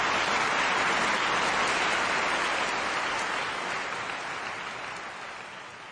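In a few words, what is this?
applause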